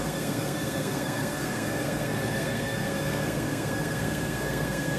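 Steady drone of a survey aircraft flying low and level at about 80 knots, heard from inside the cabin: a constant low hum with a few steady whining tones above it.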